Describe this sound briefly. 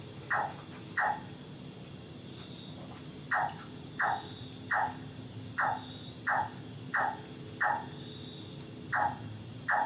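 Steady night chorus of crickets and other insects.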